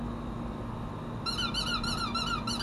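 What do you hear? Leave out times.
Rubber squeaky dog toy squeaking over and over as a small dog chews it, in quick runs of short squeaks.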